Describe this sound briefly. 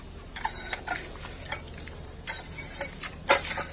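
Water spraying and splashing from a paw-activated dog water fountain as a German Shepherd presses the pedal and snaps at the jet, with many quick splashes and clicks over a steady low hum.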